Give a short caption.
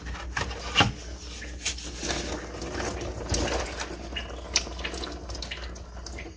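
Engine coolant dripping and trickling from the disconnected lower radiator hose of a Mercedes W210 E430, with scattered sharp ticks.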